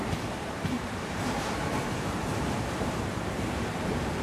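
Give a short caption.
Passenger train coaches rolling alongside a station platform, a steady loud rumble of wheels on rails.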